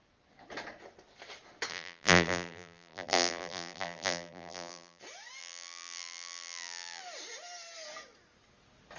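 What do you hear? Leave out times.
Hand work with tools.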